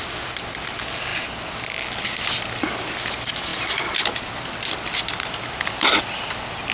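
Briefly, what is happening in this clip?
Scattered small clicks and rattles of tie wire being twisted around white pipe with pliers.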